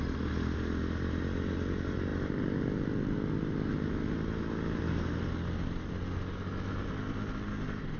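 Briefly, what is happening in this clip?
Small-bore motorcycle engine ridden hard, its pitch climbing and dropping again and again as the throttle rolls on and off and the gears change.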